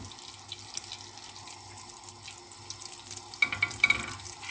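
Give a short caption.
Melted butter frying in a glass baking dish on a gas burner: a faint sizzle that builds steadily.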